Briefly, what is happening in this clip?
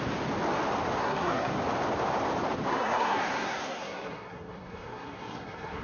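Strong gusting wind of a brief mountain squall buffeting the microphone.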